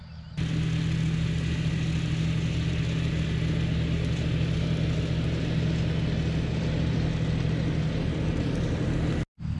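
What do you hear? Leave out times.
John Deere 5075E tractor's diesel engine running steadily while pulling an E12 flex-wing rotary mower through pasture.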